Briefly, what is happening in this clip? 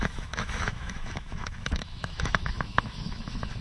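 Fly reel clicking irregularly as line is wound in on a hooked salmon, over a low rumble of clothing and handling against the camera.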